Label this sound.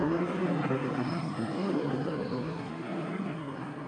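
vehicle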